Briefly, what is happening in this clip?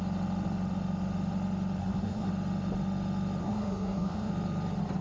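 Engine of a road vehicle under way, heard on board with steady road noise.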